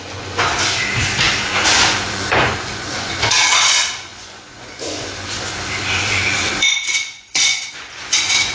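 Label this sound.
pots and pans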